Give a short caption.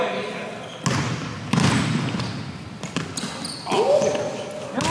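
A basketball bouncing on a court floor in sharp knocks during play.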